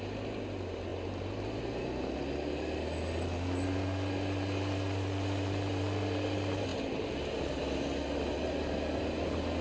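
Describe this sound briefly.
A motor vehicle's engine running, its pitch rising and falling several times as it is revved and eased off.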